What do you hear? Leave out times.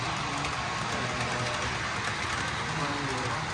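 Model train of Penn Central diesel units and passenger cars running past on the layout track, a steady even noise, with faint voices talking in the background.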